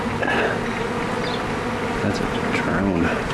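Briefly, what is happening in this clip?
Honeybees buzzing around the entrance of a freshly installed hive: a steady hum, with a few brief sharper sounds.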